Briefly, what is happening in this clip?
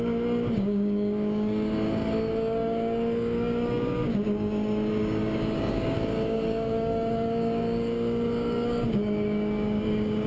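Renault Clio Cup race car's four-cylinder engine running hard at high revs, heard from inside the cockpit.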